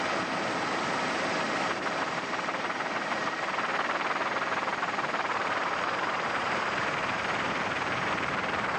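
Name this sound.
helicopter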